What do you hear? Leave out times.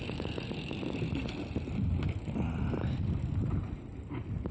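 Mountain bike rolling over bare rock and grit as it passes, tyres rumbling, with a run of quick clicks and knocks from the bike.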